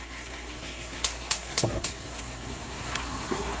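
Dry red chillies frying in a little oil in a nonstick pan: a steady sizzling hiss, with a few sharp clicks a little over a second in and a faint steady tone near the end.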